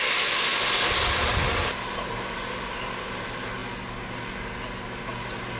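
Water poured into a hot, just-seared enameled cast-iron Dutch oven pot, hissing and sizzling into steam as it deglazes the browned bits on the bottom. The hiss is strongest at first and fades a little, then cuts off abruptly about two seconds in, leaving only a faint steady hum.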